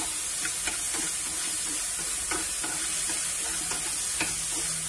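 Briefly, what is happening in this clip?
Shrimp and pork pieces sizzling in a frying pan, a steady hiss.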